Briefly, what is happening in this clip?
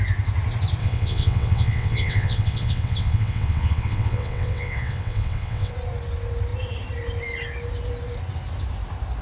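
Small birds chirping.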